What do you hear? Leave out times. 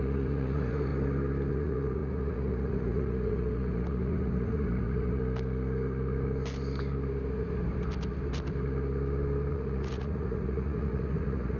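Honda CB1000R inline-four engine running as the motorcycle is ridden, its note rising under throttle and dropping back several times, with a few brief clicks.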